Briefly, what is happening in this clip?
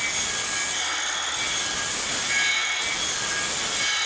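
Milwaukee circular saw cutting a series of shallow, side-by-side kerfs across a wooden board to clear out a notch.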